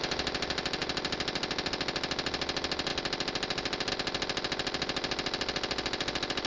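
5.56 mm belt-fed SAW light machine gun firing one long, continuous full-auto burst at a rapid, even rate. It starts just after the opening and cuts off abruptly shortly before the end.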